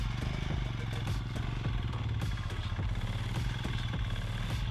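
Royal Enfield Himalayan's single-cylinder engine running steadily at low revs, a close, even beat with no revving.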